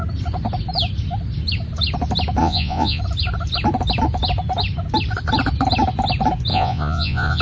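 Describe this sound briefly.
White-breasted waterhens calling.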